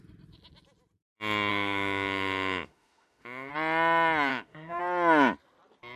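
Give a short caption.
Water buffalo lowing.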